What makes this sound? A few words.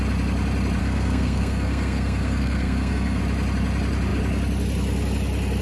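skid steer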